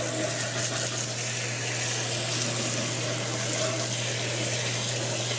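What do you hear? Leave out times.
Hot water spraying steadily from a hand-held hose nozzle onto a computer motherboard, rinsing off the suds, with a steady low hum underneath.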